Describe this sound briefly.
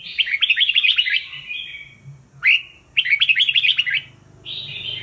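Red-whiskered bulbul singing.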